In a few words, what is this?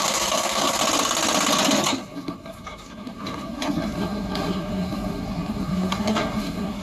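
hydraulic breaker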